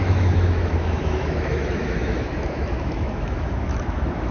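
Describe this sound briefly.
Road traffic going by, with engine rumble swelling as several vehicles pass, over steady wind noise on the microphone.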